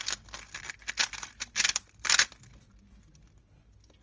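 A plastic 3x3 speed cube being turned fast by hand: rapid clattering clicks of its layers snapping round, which stop about two and a half seconds in.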